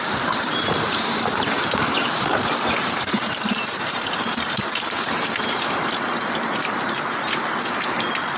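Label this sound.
footsteps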